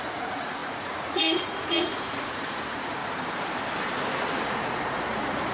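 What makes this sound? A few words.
car horn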